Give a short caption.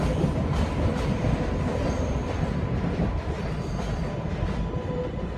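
Subway train running into a station alongside the platform.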